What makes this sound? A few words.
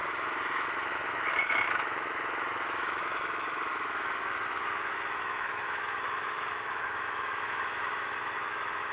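walk-behind tractor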